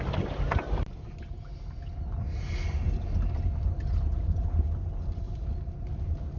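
Low, steady rumble of a vehicle in motion, heard from on board, with the sound changing abruptly about half a second in.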